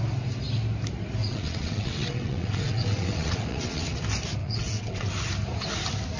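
Thin kite paper being folded, rubbed and pressed flat by hands, making soft crinkling and rustling with small ticks, as its edge is pasted down over the bamboo frame. A steady low hum runs underneath.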